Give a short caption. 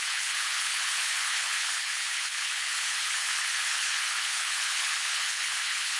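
Steady rushing of river water, an even hiss, with a few faint wet squishes of hands working spice paste into raw chicken.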